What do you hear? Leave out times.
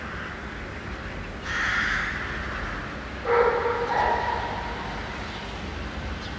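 Steady low rumble of a vehicle rolling over brick street paving, with four short barks, most likely from a dog.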